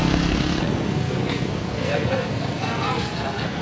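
A motor vehicle's engine running with a steady low hum that stops about a second in, then people's voices talking.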